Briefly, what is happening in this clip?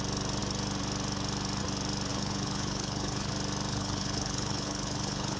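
Briggs & Stratton 450E single-cylinder overhead-valve lawn mower engine pull-started after a carburettor clean.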